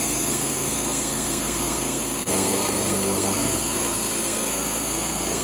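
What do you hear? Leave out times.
Wood-Mizer LT15 band sawmill's gas engine running steadily as the band blade saws through a ponderosa pine log.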